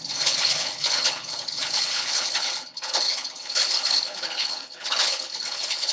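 Manual 2-ton chain block being hauled to lift a steel WF beam: the chain rattles and clinks through the hoist in repeated pulls, with the hoist's ratchet clicking.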